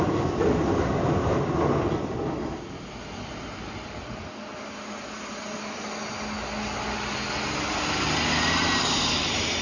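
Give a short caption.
A Keikyu electric train passing close by at the crossing, its wheels clattering over the rail joints with a heavy rumble.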